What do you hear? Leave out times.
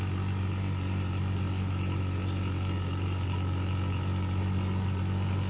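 Motorcycle engine of a motorela passenger tricycle running at a steady cruising speed, heard from inside the open-sided cab as a loud, even drone with road noise.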